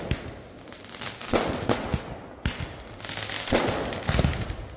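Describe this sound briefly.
Fireworks display.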